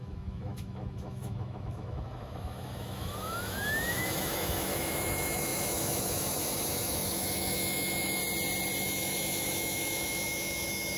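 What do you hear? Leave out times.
A restored scallop-type ring air blower's electric motor is switched on and spins up.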